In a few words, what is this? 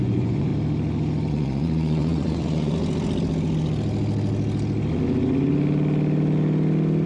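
car engine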